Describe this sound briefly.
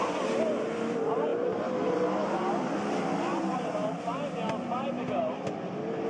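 Several winged sprint cars' V8 engines running at low revs, the pitch wavering up and down as the throttles are blipped.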